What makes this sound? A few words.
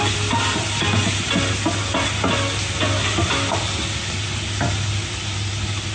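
frying pan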